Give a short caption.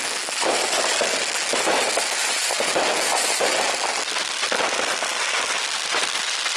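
Fireworks going off in many places at once: a dense, near-continuous crackle with overlapping bangs and no break.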